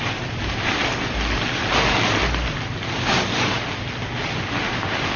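Rustling and crinkling of gift packaging being unwrapped by hand, with louder crinkles about two seconds in and again a little past three seconds.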